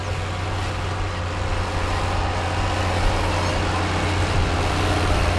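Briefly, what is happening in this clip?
Farm tractor pulling a disc harrow, its engine running close by with a steady low drone.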